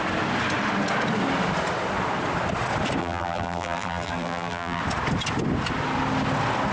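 Steel pliers clink lightly against the newly cast brass part and scrape in the foundry sand as it is picked out of the shaken-out mold, a few short ticks about two and a half and five and a half seconds in. Under it, a rushing outdoor background noise swells and fades twice.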